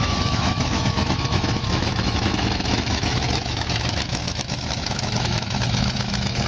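Monster truck's engine running steadily, a low drone without marked revving.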